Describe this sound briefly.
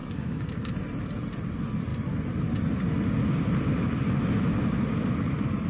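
Homemade jet fuelled by 500 match heads, burning inside a canister and blasting out a long flame.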